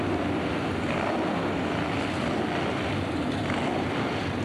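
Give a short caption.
Steady construction-site noise: the diesel engines of tracked hydraulic excavators running, mixed with a wind-like hiss on the microphone.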